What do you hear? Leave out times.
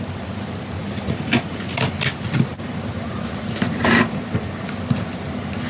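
Handling of washi tape on planner paper: scattered light taps, scratches and rustles as the tape is unrolled, torn and pressed down along the page.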